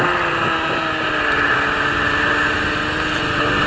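Snowmobile engine running steadily, its pitch sagging slightly and then rising again near the end.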